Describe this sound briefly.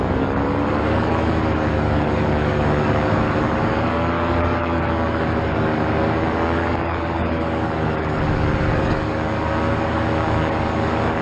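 Paramotor trike's Vittorazi Moster two-stroke engine and propeller running steadily in flight.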